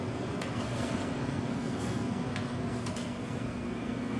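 Steady mechanical hum and rush of commercial kitchen equipment, with three faint sharp clicks spread through it.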